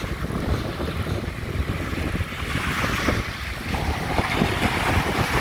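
Wind buffeting the microphone over small waves washing up onto a sandy beach; the hiss of the surf grows louder about halfway through.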